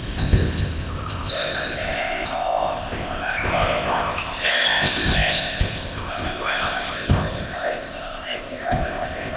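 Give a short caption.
Futsal play on a wooden indoor court: the ball being kicked and bouncing off the floor, shoes squeaking, and players calling out, all echoing in a large hall.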